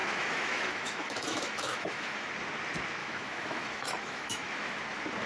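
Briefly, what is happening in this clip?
Metal engine parts clinking and knocking as a classic Mini engine is taken apart.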